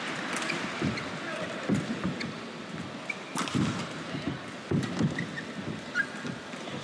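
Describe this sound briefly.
Badminton rally.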